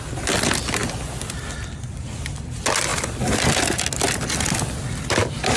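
Crinkly clear plastic bag rustling and thin plastic containers clicking and crackling as items are rummaged through by hand. There are several sharp crackles, the loudest about three seconds in and two more near the end.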